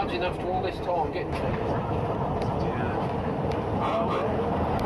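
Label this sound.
bus engine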